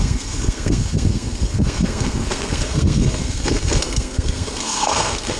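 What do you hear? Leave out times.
Mountain bike rattling and knocking over a rough, leaf-covered dirt trail at speed, with tyre noise and wind on the microphone; the knocks come irregularly, a few of them sharp.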